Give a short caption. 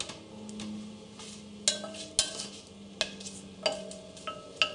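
A wooden spatula stirs whole spices in a little ghee in a stainless steel pressure cooker, scraping and tapping the pot's bottom and sides. There are about a dozen irregular strokes, each leaving a brief metallic ring from the steel pot.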